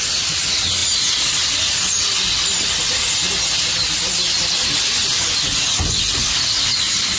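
A large flock of starlings roosting in street trees, hundreds of birds chattering and screeching together in a dense, continuous high-pitched din. A single low thump about five and a half seconds in.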